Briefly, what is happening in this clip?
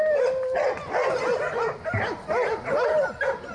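A pack of dogs whining and yipping at once, many short rising-and-falling cries overlapping without a break, in excited greeting.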